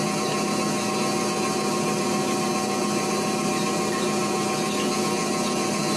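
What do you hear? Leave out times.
Steady electrical mains-type hum.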